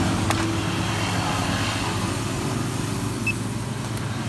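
A motor running steadily with a low hum. A single click comes about half a second in, and a short high beep about three and a half seconds in.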